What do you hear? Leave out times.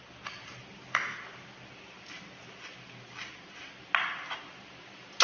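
Small kitchen knife cutting greens on a wooden chopping board: light taps of the blade on the board.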